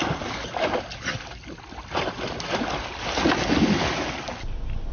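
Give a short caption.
Shallow river water splashing and sloshing as a dog and a person wade beside a kayak, with wind on the microphone.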